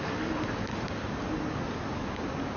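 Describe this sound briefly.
Outdoor ambience with a steady background hiss.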